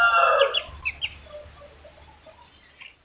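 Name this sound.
rooster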